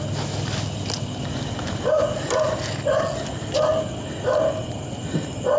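A dog barking repeatedly: a run of about six short barks, roughly two a second, starting about two seconds in.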